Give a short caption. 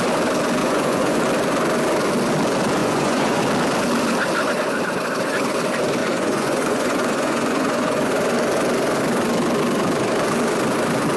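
Go-kart engine running steadily at speed, heard loud and close from the driver's seat.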